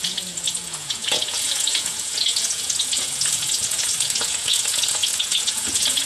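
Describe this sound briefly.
Sliced garlic and shallots sizzling and crackling in hot oil in a wok, stirred with a metal spatula.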